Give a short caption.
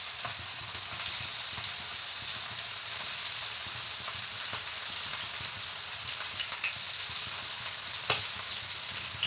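Flour-coated chicken pieces shallow-frying in hot refined oil in a nonstick frying pan.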